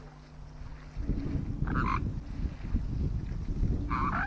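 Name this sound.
animal call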